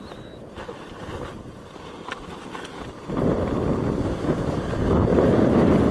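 Wind rushing over the camera's microphone during flight under an open parachute canopy, getting much louder about halfway through, with a few faint clicks.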